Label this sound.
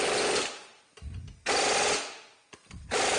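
impact wrench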